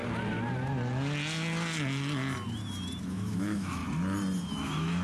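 Off-road race truck engine revving up and falling back several times in quick succession as it powers through a dirt corner.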